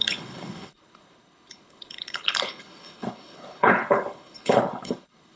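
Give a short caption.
Silicone spatula stirring and scraping a damp, crumbly mix of ground nuts, wafer crumbs and cocoa against a glass bowl as orange juice is worked in. It comes as a series of short scrapes.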